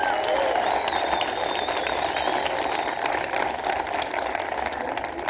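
Audience applauding, a dense patter of many hands that slowly dies down toward the end.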